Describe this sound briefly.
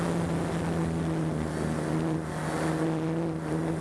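Cheerson CX-20 quadcopter's electric motors and propellers whining steadily, heard close from the drone's own camera.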